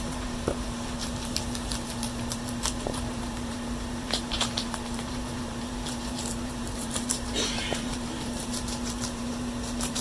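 Guinea pigs chewing green leaf lettuce: faint, crisp irregular clicks, some in quick little runs, over a steady low hum.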